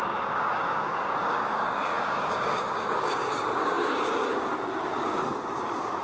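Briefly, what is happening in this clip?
Jet airliner engines: a loud, steady rushing noise with thin high whines sliding down in pitch.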